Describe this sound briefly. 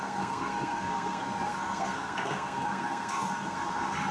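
Namkeen (farsan) making machine running: a steady motor hum with a whine.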